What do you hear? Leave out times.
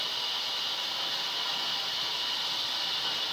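Large vertical band saw cutting lengthwise through a rain tree log: a steady high hiss from the blade running through the wood.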